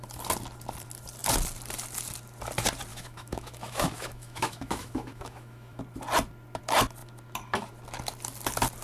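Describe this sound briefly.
Plastic shrink wrap crinkling and tearing as a sealed trading-card box is unwrapped and opened, in a run of irregular sharp crackles.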